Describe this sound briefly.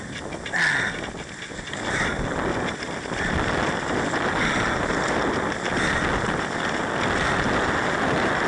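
Wind buffeting the microphone of a skier-worn camera, mixed with cross-country skis sliding on packed snow.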